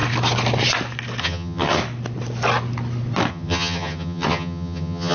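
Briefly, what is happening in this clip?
Plastic DVD cases handled on a wooden surface: sharp clicks and knocks of the cases being opened, closed and set down, with rustling of the paper insert and plastic, over a steady low hum.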